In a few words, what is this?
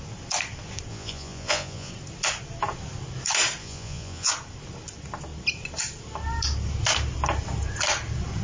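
slime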